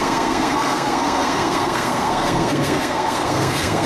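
A Class 153 diesel multiple unit running on the move, heard in the gangway between units. The sound is a steady rumble of the underfloor diesel and the wheels on the rails, with a few faint clicks.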